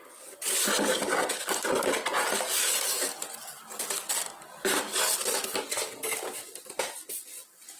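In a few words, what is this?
packaging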